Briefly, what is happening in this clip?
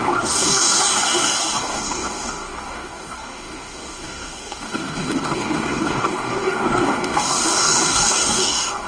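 Scuba diver breathing underwater through a regulator: hissing inhalations and rushing, bubbling exhalations.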